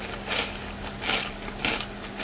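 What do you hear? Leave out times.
A person chewing a ridged potato chip with the mouth closed, making faint crunches at irregular intervals.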